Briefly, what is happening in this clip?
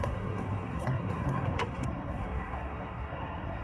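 A socket on an extension being worked on a bolt in a car's engine bay.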